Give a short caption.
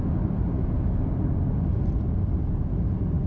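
Car driving, heard from inside the cabin.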